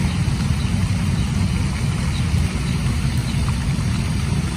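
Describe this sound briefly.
Steady outdoor ambience: a low, even rumble with a fainter steady hiss from the pond's spray fountain splashing.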